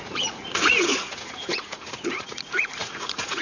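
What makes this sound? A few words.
warthog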